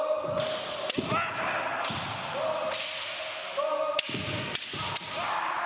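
Kendo sparring: bamboo shinai striking with several sharp, echoing cracks, feet stamping with thuds on the wooden floor, and long drawn-out kiai shouts from the fencers.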